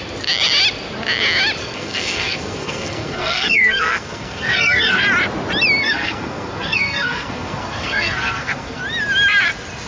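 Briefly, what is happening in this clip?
Cockatoos calling.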